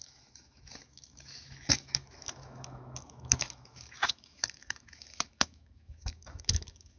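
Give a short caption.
Clear plastic tape being peeled and crumpled off the joint of a taped model airplane wing: irregular crinkling and crackling with many sharp ticks.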